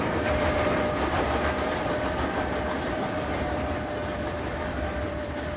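Passenger train passing close by: a loud, steady rumble with a steady high tone held over it.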